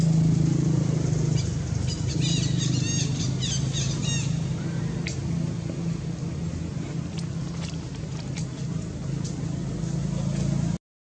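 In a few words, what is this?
vehicle engine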